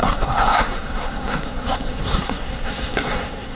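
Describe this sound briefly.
Hands working a foam insert and card packaging out of a box: scattered light taps, scrapes and rustles.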